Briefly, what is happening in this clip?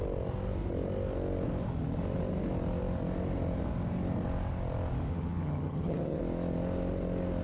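Yamaha WR250F's four-stroke single-cylinder engine running under load.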